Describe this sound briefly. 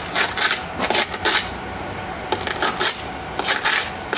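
Hand scraper scraping barnacles off a sailboat's fiberglass hull.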